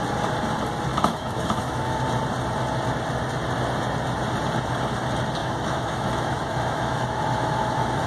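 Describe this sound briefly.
Volvo B7TL bus's 7.3-litre Euro III diesel engine running on the road.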